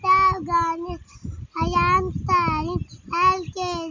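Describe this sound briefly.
A young boy singing in steady, held notes, in a string of short phrases with brief breaks between them.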